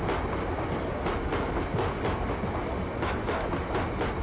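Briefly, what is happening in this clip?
Loaded HYA bogie hopper wagons of a roadstone train rolling past close by, their wheels clattering in a steady, rhythmic clickety-clack over a loud rumble.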